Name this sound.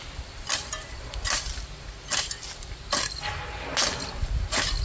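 hoe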